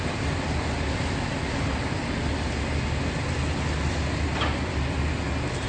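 Steady low hum of bakery machinery, with plastic bags rustling as loaves are slid into them and a brief click about four and a half seconds in.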